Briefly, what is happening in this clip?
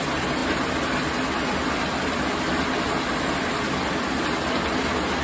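Steady rushing noise with no breaks or distinct events.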